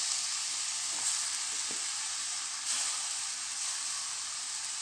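Chicken, onions and ginger-garlic paste sizzling in hot oil in a steel pressure cooker while chopped tomatoes are tipped in. A steady frying hiss runs throughout, with a few soft knocks.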